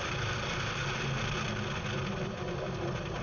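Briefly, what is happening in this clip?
Light aircraft rolling out on the runway after landing: the engine running at low power under a steady rush of wind and tyre rumble.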